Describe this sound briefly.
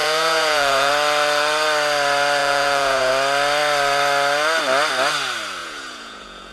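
Stihl MS 230 two-stroke chainsaw cutting at full throttle through a bundle of firewood sticks, its engine note wavering under the load.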